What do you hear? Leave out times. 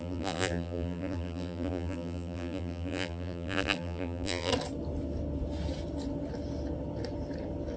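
Peanuts being chewed: faint, scattered crunching clicks, a few louder ones, over a steady low hum.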